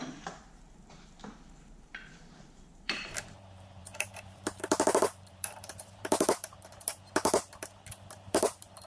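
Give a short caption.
Hammer striking a steel punch to drive a tight spline-fit gear and synchronizer assembly down the shaft of a Toyota W52 manual transmission: sharp metallic strikes that ring. A few light taps come first.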